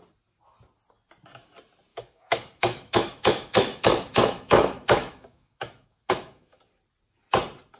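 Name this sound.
tapping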